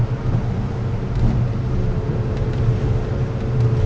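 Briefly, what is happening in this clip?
Interior running noise of a city bus standing still: a steady low hum with a faint held whine above it.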